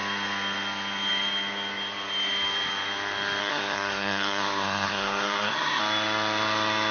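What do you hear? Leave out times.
Gasoline backpack mist blower (atomizer) running at high throttle.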